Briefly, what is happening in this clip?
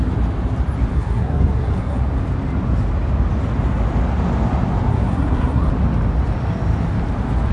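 Steady city street traffic: road vehicles passing on a busy road, a continuous rumble with no breaks.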